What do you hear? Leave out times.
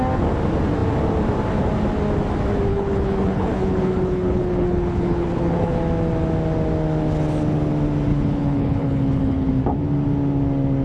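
Kawasaki Ninja ZX-10R inline-four heard from the rider's seat, accelerating hard up through the gears.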